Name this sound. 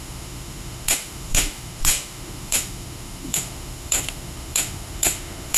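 metal knocking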